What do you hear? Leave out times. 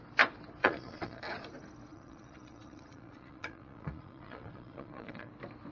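Vinyl soffit panels being handled and pushed into place, an irregular string of sharp plastic clicks, knocks and snaps.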